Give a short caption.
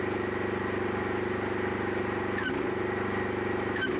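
An engine runs steadily throughout.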